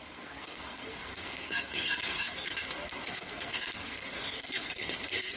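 A steel ladle stirring and scraping around an iron kadai as dried red chillies and whole spices fry in a little oil. The uneven clinks and scrapes start about a second in.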